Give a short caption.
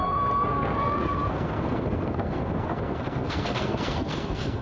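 Schwarzkopf Jet Star 3 steel roller coaster heard on board at speed: steady wind rush over the microphone and the rumble of the train running on the track.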